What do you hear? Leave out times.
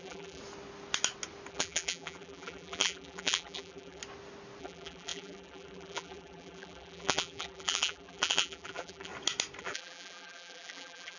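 Small steel parts of a Stanley hand brace chuck clicking and tapping as the jaws and knurled shell are handled and fitted together.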